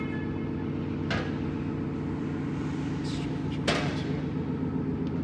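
A steady low machine hum with two short clicks, about one and a half seconds in and about four seconds in.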